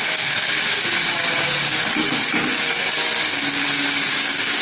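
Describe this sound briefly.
Chopped onions frying in hot oil in a pan.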